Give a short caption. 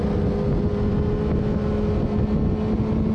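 Honda CBR900RR inline-four motorcycle engine pulling at a steady high pace.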